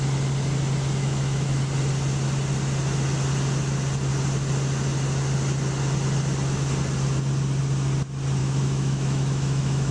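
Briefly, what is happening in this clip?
Helicopter in flight, heard from inside the cabin: a loud, steady drone of engine and rotor, a constant low hum under a broad rushing hiss.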